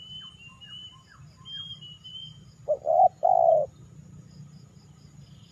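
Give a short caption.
Spotted dove cooing.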